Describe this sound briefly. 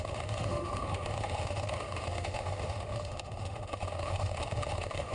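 Wind rushing over the camera microphone and mountain bike tyres rolling over a dirt trail at speed: a loud, steady rumble with small knocks and rattles from the bike over the bumps.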